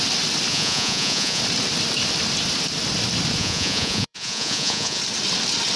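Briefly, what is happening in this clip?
Heavy rain mixed with hail pelting onto wet paving.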